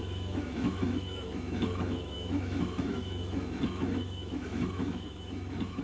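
Dentsply Sirona inLab MC XL dental milling unit grinding a restoration block under water coolant. Its spindle motors run with a low hum and a high whine that cuts in and out about twice a second as the burs work.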